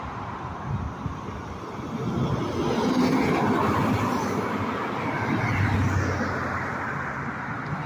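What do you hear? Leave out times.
Road traffic: cars driving past on a street.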